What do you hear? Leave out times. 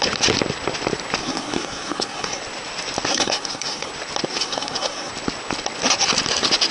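Mountain bike riding over a bumpy dirt trail, with tyres crunching on the ground and the bike's frame and parts rattling and clicking over bumps in scattered clusters.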